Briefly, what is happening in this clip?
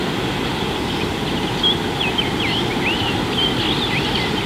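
Small birds calling with short high chirps and quick whistled glides, scattered through and in two busier spells, over a steady low background rumble.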